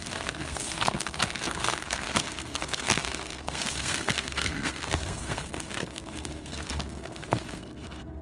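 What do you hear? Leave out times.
Plastic bubble mailer being handled and torn open, its plastic crinkling and crackling with many small clicks.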